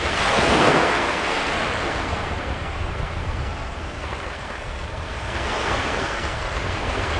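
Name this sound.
waves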